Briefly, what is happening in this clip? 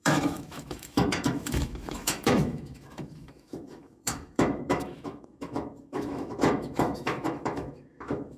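Hand work with a screwdriver on a washing machine's sheet-metal top panel.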